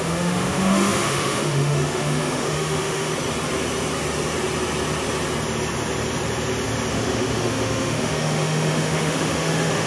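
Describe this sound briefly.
Supercharged 2014 Corvette Stingray's 6.2-litre LT1 V8 running on a chassis dyno. A few short throttle blips give way to steady running.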